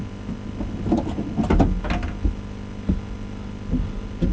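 Steady low hum with scattered knocks and rustles inside the stopped rally car's cabin, the loudest knocks about two seconds in.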